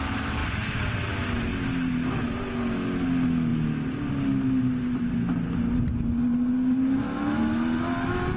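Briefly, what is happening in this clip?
A 1965 Shelby Cobra's Ford V8 racing engine, heard from the open cockpit at racing speed.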